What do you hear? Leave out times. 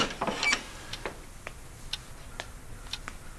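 A steady outdoor hiss.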